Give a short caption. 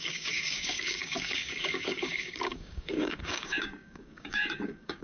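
Camp cooking gear handled by hand: a run of clicks and knocks from a gas stove, canister and aluminium mess tin, with two spells of pouring into the tin.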